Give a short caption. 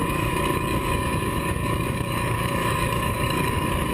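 Kawasaki KLR dual-sport motorcycle's single-cylinder four-stroke engine running steadily at cruising speed, heard from the rider's position, mixed with wind and tyre noise on a gravel road. A thin steady whine sits above the engine, and there are a couple of brief ticks.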